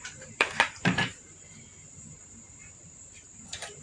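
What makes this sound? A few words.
fabric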